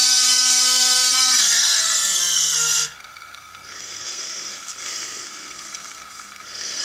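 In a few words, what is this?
retract motor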